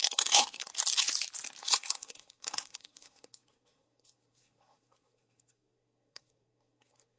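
Hockey trading cards being flicked through and slid against each other in the hands, with papery rustling and crinkling for the first three seconds or so, then only a few faint ticks.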